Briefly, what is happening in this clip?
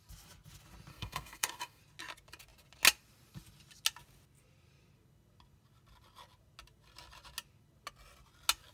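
Quick scratching strokes of a UV keychain light's tip drawn across the glittery surface of a 3D-printed drawing board. They give way to scattered sharp clicks and taps as the plastic board and the light, with its metal key ring, are handled.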